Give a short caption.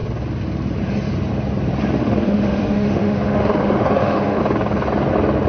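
Helicopter overhead, lifting a cut tree on a long line, with a continuous rapid rotor beat that swells and eases gently as it moves.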